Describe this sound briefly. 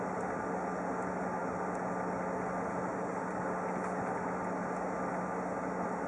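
Steady cabin noise of a Bombardier CRJ-700 taxiing, its two tail-mounted General Electric CF34 turbofans at idle, with a steady low hum.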